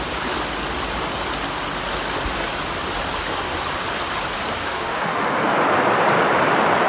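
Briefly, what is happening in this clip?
River water rushing over rocks and shallow rapids in a steady, even flow.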